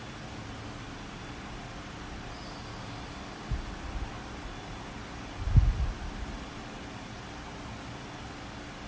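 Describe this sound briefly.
Steady hiss of an open recording line with nobody talking. It is broken by a handful of short, irregular low thumps, like bumps on the microphone.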